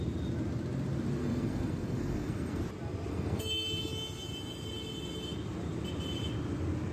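Steady engine and road rumble heard from inside a moving city bus. A high-pitched vehicle horn honks for about two seconds from around three seconds in, then gives a short second honk.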